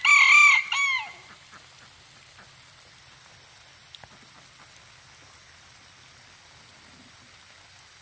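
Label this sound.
rooster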